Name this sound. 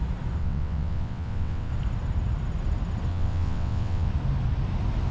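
background noise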